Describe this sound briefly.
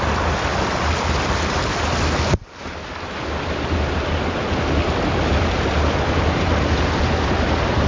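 Creek water rushing and splashing steadily close to the microphone.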